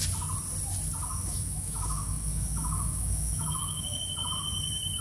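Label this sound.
bird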